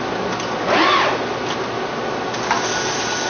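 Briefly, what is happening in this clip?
Fanuc industrial robot arms at work in an assembly cell: servo motors whining up and down in pitch with each arm move, over a steady hum of running machinery.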